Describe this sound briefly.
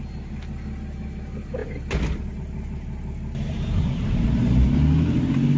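Diesel car engine pulling hard through the gears, heard from inside the cabin.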